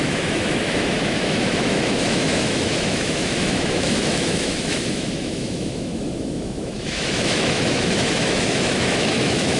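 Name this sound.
ocean waves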